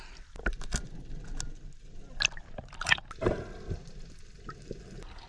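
Water splashing and gurgling as a snorkeler moves through the surface and under the water, with a few sharp, irregular splashes over a churning low rumble.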